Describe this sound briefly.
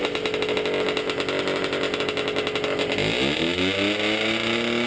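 Small air-cooled engine of a handlebar-steered snow vehicle running steadily.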